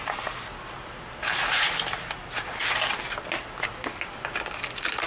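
Paper sticker sheets being handled: faint rustling and crinkling with scattered light clicks and taps.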